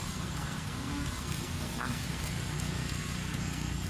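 Steady outdoor background noise with a low rumble, a few faint ticks and one short rising squeak about two seconds in.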